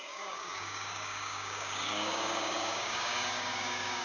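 Radio-controlled model hovercraft's lift fan and twin ducted thrust propellers spinning up: a whine that rises in pitch and grows louder over the first two seconds, then runs steadily.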